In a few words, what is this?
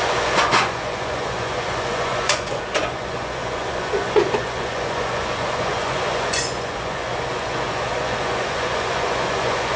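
pan lid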